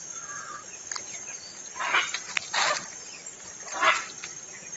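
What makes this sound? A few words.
animal calls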